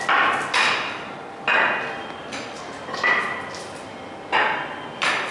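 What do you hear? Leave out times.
Footsteps of a worker in spiked shoes crossing a freshly rolled, wet epoxy floor coating.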